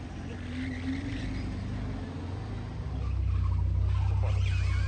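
A car engine running close by, a deep low rumble that grows louder about three seconds in.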